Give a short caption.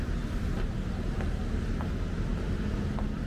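Wind buffeting a small handheld camera's microphone: a steady low rumble, with a few faint light ticks scattered through it.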